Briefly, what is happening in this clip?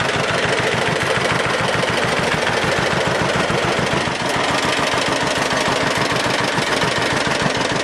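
1949 John Deere BW tractor's two-cylinder engine running steadily, with an even beat of firing pulses.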